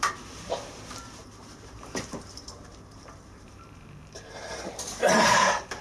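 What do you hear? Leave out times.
A man breathing out hard with effort while straining to bend a heavy spring-steel power twister.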